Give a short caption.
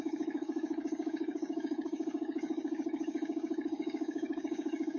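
Compressed-air spray gun hissing as clear coat is sprayed onto a van body panel, over a loud, steady mechanical hum.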